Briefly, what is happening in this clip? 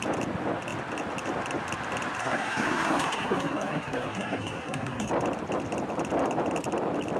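Wind rushing over the microphone of a moving bicycle ride, over steady road noise.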